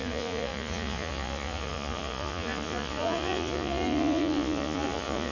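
Outdoor roadside ambience: a steady low rumble with indistinct voices of people talking, one voice clearer near the middle.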